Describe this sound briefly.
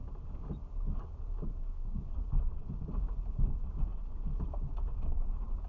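Low, steady drone of a 4x4's engine crawling along a rough, rutted dirt track, heard from inside the vehicle, with frequent knocks and thuds as it jolts over the ruts.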